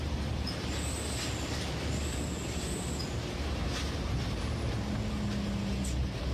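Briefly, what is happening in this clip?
Truck's diesel engine and road noise inside the cab while driving, a steady loud rumble with rattling. A thin high-pitched whistle comes and goes several times.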